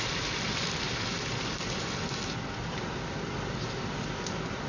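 Chicken thighs frying in a COSORI electric pressure cooker pot, sizzling steadily as cream is poured in and stirred with a silicone spatula, with a few light scrapes. Under it runs the steady whirr of a kitchen extractor fan.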